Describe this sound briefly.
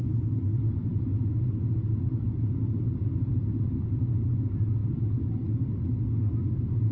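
Jet airliner cabin noise heard from a window seat: a steady low rumble of engines and airflow, unchanging throughout.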